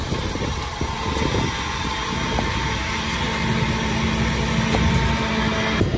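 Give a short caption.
Fendt tractor pulling a Fendt Rotana combination round baler-wrapper through a grass swath, the tractor engine running steadily under the baler's working noise.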